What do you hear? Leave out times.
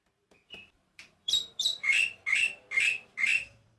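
Black-winged myna (jalak putih) singing loudly.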